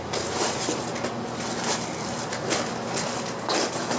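Paper greeting cards and envelopes rustling and shuffling as they are flipped through and pulled from a box, with a louder rustle near the end.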